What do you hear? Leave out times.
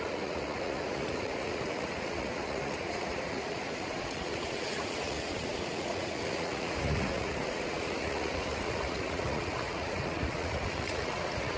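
Steady wash of surf breaking on the reef edge, with shallow water moving around the rocks.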